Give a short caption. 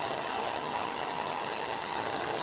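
Bench belt sander running with a steady whine, the abrasive belt grinding a flat edge onto a block of denim micarta.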